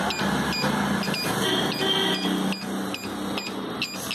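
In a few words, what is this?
buzzer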